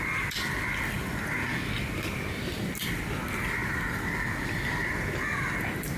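Crows cawing repeatedly, with two sharp clicks, one just under half a second in and a fainter one about two and a half seconds in.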